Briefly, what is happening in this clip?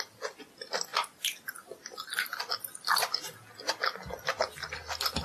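Close-miked biting and chewing of an orange kohakuto cube, a crystallised agar jelly candy, with many quick, crisp crackles and clicks.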